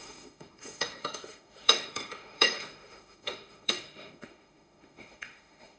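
Metal spoon and fork clinking and scraping against a ceramic plate of rice, in a string of sharp clinks; the loudest come about one and a half and two and a half seconds in.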